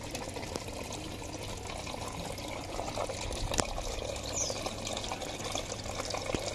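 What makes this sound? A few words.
water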